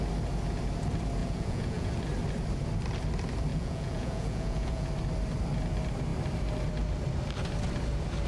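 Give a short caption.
Inside the cabin of an Avro RJ100 rolling on the ground after landing, there is a steady low rumble of the airframe and the engines. A turbofan whine slowly falls in pitch as the engines wind down toward idle.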